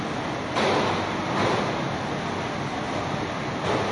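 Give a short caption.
Tunnel crate washing machine running, its water sprays making a steady rushing noise, with several brief louder surges.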